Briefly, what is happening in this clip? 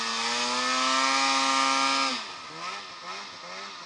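Polaris snowmobile engine revving up and down over and over as the sled ploughs through deep powder.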